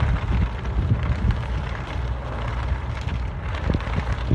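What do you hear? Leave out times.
Tractor engine running steadily as it pulls a working manure spreader, with rough wind noise on the microphone over it.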